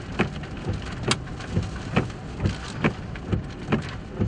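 Rain striking a vehicle's roof and windshield, heard from inside the cab as separate irregular taps, a few a second, over a steady low hiss.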